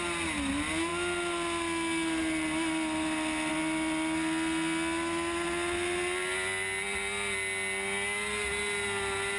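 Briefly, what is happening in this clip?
600cc supersport racing motorcycle engine held at high revs, heard onboard at speed with wind rush.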